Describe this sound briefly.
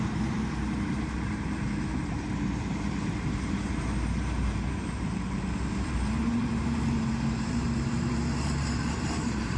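Heavy diesel engine of earthmoving machinery running steadily under load.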